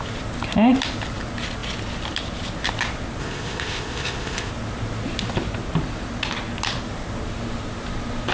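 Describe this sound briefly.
Scattered light clicks and rustles of a plastic seed-starting cell pack being filled with moist potting mix and handled.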